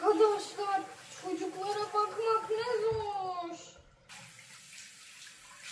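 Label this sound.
water tap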